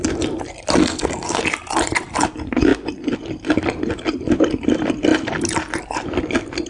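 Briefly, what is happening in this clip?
Close chewing and crunching of raw gizzard shad, bones and all, with crisp crackles as the small bones break.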